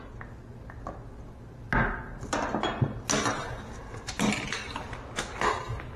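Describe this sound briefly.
Hand tools handled on a wooden workbench.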